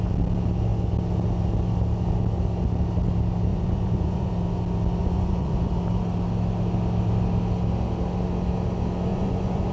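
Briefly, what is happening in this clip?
Rotax 912 Xtra four-cylinder boxer engine and propeller of a light bushplane at takeoff power, a steady unchanging drone through the takeoff roll and climb-out.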